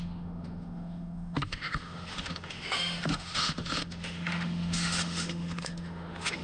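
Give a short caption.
Handling noises of hands working under a motorcycle: scattered clicks, knocks and light scrapes from the camera being set down and bracket hardware being handled.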